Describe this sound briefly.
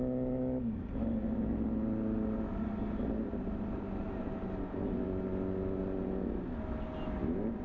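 Motorcycle engine running steadily while riding.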